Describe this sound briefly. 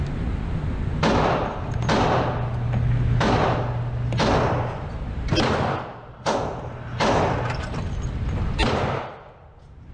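Gunshots echoing on an indoor shooting range.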